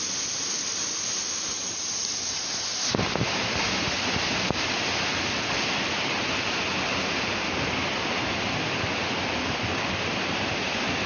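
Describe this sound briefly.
Steady rush and splash of a small waterfall falling into a rock pool.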